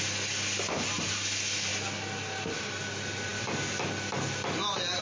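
Heavy butcher's cleaver chopping goat meat and bone on a wooden log chopping block: a series of sharp chops at uneven spacing, coming faster in the second half.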